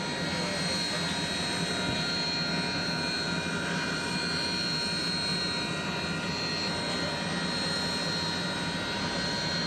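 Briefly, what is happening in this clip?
Union Pacific 844, a 4-8-4 steam locomotive, standing still under steam: a loud, steady hiss with a high, even whine over it.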